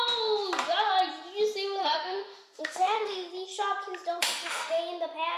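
A young girl's voice, vocalizing without clear words, with a sharp click about four seconds in.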